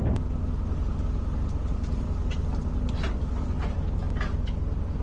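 Fishing boat's engine running, a steady low rumble with a held hum.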